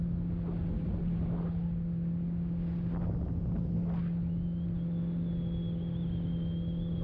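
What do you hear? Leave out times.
Boat motor running at a steady pitch while under way, with wind noise on the microphone.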